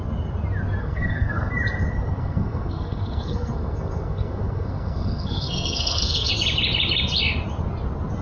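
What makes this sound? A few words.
animal calls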